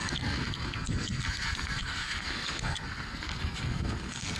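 Mountain bike riding over a dry, leaf-covered dirt trail: the tyres crunch through fallen leaves, with many small clicks and rattles from the bike over a constant low rumble.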